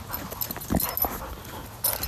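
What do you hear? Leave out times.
Black Labrador retriever making small dog sounds.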